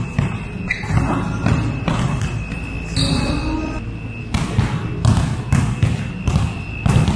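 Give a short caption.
Basketballs being dribbled on an indoor court floor.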